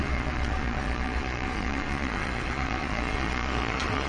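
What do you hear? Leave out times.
A vehicle engine runs steadily.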